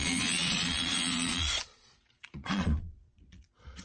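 Cordless drill boring through a steel bracket held in a bench vise, running with a steady whine, then stopping suddenly about two seconds in. A short knock follows as the drill is set down on the wooden bench.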